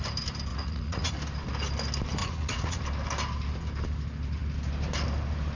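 Irregular scuffs and taps of someone clambering over rough concrete and rubble, heard over a steady low rumble.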